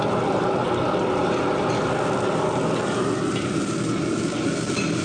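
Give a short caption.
Pieces of pufferfish sizzling as they fry in hot lard in a wok, over the steady rush of a commercial gas wok burner. A metal ladle stirs them, clinking lightly against the wok a few times.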